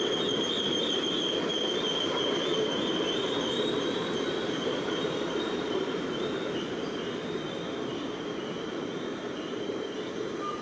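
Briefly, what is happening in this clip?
NS ICMm Koploper electric trainset pulling into an underground station platform.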